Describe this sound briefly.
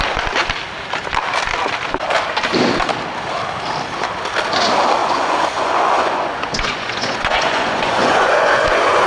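Skateboard wheels rolling on concrete, with many sharp clacks of the board popping and landing along the way.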